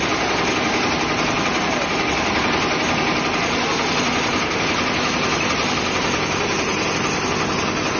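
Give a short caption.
Engine of a concrete lift mixer machine running steadily, its hum even in pitch and level throughout.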